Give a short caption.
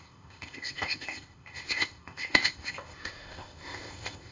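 Scraping and rubbing at the dust-caked fins of an oil burner's squirrel-cage blower wheel, irregular rasping strokes with the odd light metal clink, as the dirt is cleaned off.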